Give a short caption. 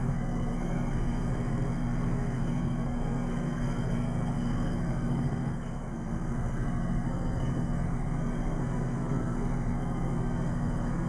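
Steady machine hum and fan noise from a running CNC plasma table while its digitizing probe traces a steel part, with no cutting arc.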